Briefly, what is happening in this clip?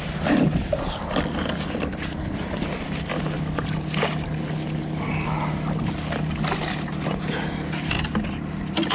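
Gear being handled on a plastic fishing kayak's deck: irregular knocks and scrapes against the hull, over a steady low hum and the wash of water around the kayak.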